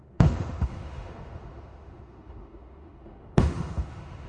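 Two aerial firework shells bursting about three seconds apart, each a sharp bang followed by a rolling echo that dies away.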